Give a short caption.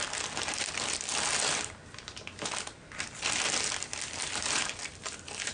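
Clear plastic zip-top bags crinkling as they are handled and items are pulled out of them.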